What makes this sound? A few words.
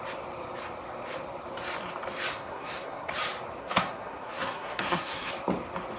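paintbrush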